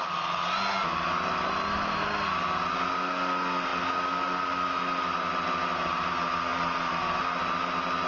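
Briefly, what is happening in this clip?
Quadcopter's electric motors and propellers running close up: a loud, steady whine whose pitch wavers and dips several times as the throttle changes.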